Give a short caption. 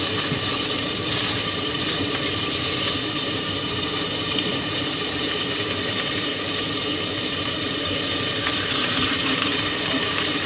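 Steady hiss and bubbling of cooking liquid simmering in pans on a gas hob, as pieces of mullet are lifted out of the pan with a spatula.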